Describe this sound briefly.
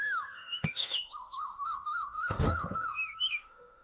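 A string of short, edited sounds: chirping calls, held tones, a pitched glide and a few clicks, like animal and bird calls.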